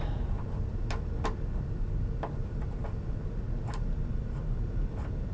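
Scattered light plastic clicks, about six at uneven intervals, as the Wyze Lock's green adapter is twisted back and forth by hand. The adapter is a loose, sloppy fit that turns a long way before it engages.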